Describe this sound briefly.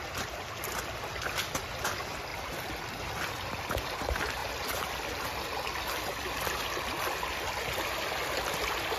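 Shallow creek flowing over flat rock ledges and small riffles: a steady burble of running water.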